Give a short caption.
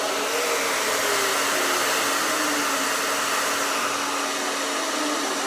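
Handheld hair dryer blowing, a steady rush of air with a low hum, swelling louder a few times as it swings closer.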